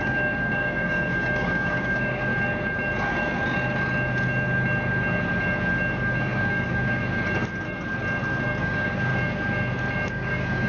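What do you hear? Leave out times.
Double-stack intermodal freight cars rolling past on the rails in a steady rumble, over several high ringing tones held unchanged throughout.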